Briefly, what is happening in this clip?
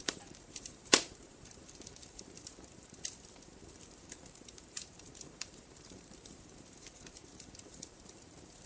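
Wood campfire crackling: scattered sharp pops and snaps over a soft, steady hiss of burning.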